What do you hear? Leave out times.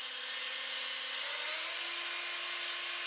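DeWalt 18V cordless drill running, spinning a cotton swab held in its chuck, with a steady motor and gear whine.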